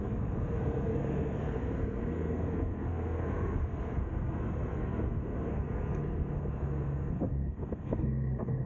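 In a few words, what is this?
motorcycle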